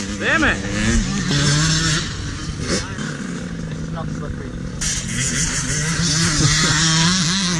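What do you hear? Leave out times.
Dirt bike engine heard from on board, revving up and down through the gears as the bike is ridden hard.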